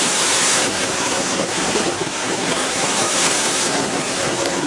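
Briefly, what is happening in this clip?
Typhoon-force wind and storm-surge waves surging and splashing across a waterfront pier, with wind buffeting the microphone.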